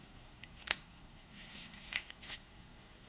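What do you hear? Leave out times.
Handling noise from a mobile phone: scattered small clicks, taps and rubbing as it is picked up, turned over and set back down on a table.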